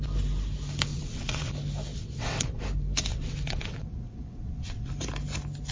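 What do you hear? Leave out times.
Purchased items and their packaging being handled and unwrapped close to the microphone.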